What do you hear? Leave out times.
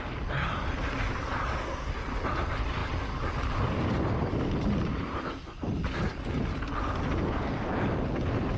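Downhill mountain bike ridden fast on a dirt trail: a loud, steady rush of wind on the bike-mounted or helmet camera's microphone mixed with tyre and trail noise.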